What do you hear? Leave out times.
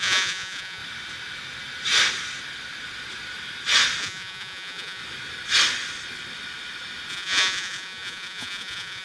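Steam-locomotive sound from the Märklin Trix BR 96 Mallet model's built-in sound decoder, played through its small onboard speaker.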